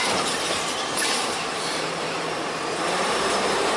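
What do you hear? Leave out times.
CCC LET2 garbage truck with a Heil Rapid Rail automated side-loader at work: its natural-gas engine runs steadily while the arm tips a cart into the hopper, with repeated metal clanks and bangs.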